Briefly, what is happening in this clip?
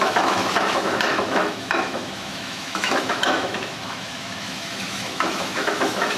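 Metal ladle stirring and scraping chicken in thick masala in a steel kadai on the gas flame, in bursts of quick strokes, with the masala sizzling as it fries.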